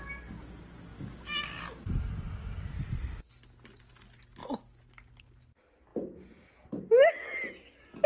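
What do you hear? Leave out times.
Domestic cats meowing, several short calls.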